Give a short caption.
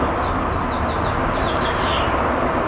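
House sparrows chirping.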